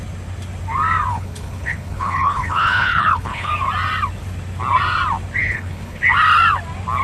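Waterbirds giving a series of short honking calls, about a dozen, each rising and falling in pitch, over a steady low hum.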